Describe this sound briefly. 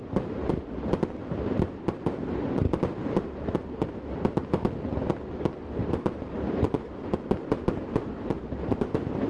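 Starmine fireworks barrage.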